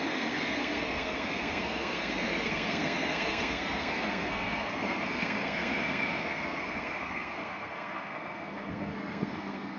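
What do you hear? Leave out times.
An electric-hauled freight train of JR container wagons running past.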